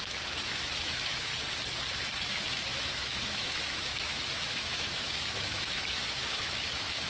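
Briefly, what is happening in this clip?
Steady splashing hiss of a pond fountain's spray falling back onto the water, with a few faint ticks.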